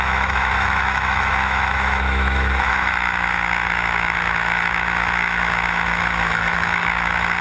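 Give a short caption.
Desert Aircraft DA-150 twin-cylinder two-stroke gasoline engine on a 44% scale Giles 202 aerobatic model plane, heard close up on board, running under load with propeller and wind noise.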